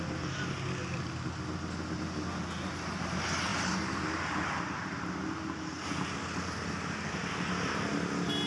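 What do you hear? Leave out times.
Asphalt paver's diesel engine running steadily.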